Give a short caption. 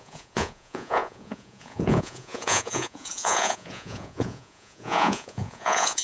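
Router bits and a wrench clinking and knocking as a router bit is changed in a router motor: a run of irregular metallic clinks and knocks.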